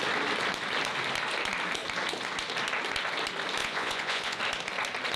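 Audience and hosts applauding: dense, steady clapping from many hands.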